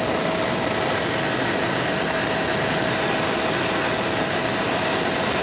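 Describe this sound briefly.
Helicopter in level flight heard from inside its cabin: a steady rushing noise of engine and rotor, with a few steady whining tones held throughout.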